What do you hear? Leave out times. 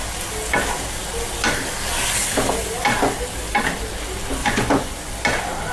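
Wooden spatula stirring and tossing mushrooms and bell pepper in a hot nonstick wok.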